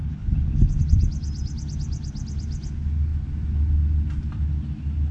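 A steady low rumble, with a small bird singing a rapid high trill of about twenty short notes that starts about a second in and lasts about two seconds.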